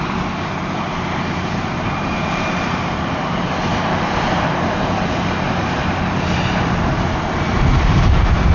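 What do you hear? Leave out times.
Case IH Puma tractors' diesel engines running steadily under load while pulling reversible ploughs, gradually getting louder.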